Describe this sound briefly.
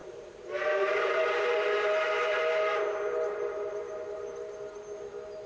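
Steam whistle of Shay No. 5, a 1905 geared steam locomotive, sounding a steady chord of several notes without a break.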